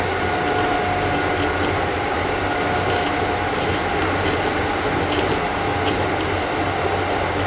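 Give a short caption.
Kintetsu 1010 series electric train running at speed, heard from inside the car.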